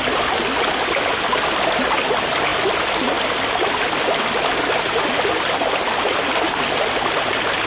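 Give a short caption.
A steady, even rushing noise that holds the same level throughout, with a few faint brief ticks.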